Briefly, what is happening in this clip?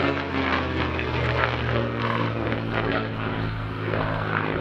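Supermarine Spitfire's V12 piston engine running at display power as the fighter flies past overhead.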